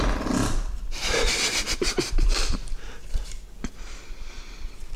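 Trading cards and pack wrappers being handled: rustling and scraping with a few sharp clicks, the loudest a snap about one and a half seconds in.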